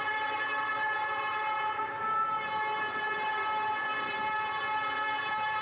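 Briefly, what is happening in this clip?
Air horn of an approaching SD40-2 freight locomotive sounding one long, unbroken blast, its several tones held steady with a slight waver.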